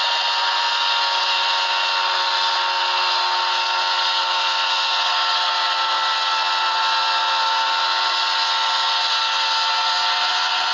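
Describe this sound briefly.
Single-seat ultralight helicopter in a low hover: its small engine and rotor run steadily with a high-pitched drone, the pitch wandering slightly as the throttle is worked.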